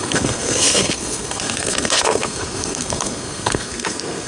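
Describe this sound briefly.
HO-gauge model train rolling along sectional track, its wheels clicking irregularly over the rail joints and crossing over a faint running hiss.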